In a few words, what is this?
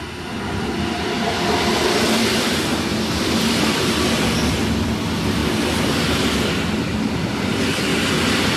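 electric train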